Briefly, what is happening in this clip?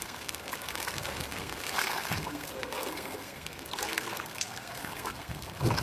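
Wind gusting on the microphone in uneven low rumbles over a constant wash of water.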